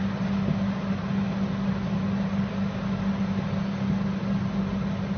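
A steady electric machine hum holding one low pitch without change, over a constant background hiss, with a few faint ticks.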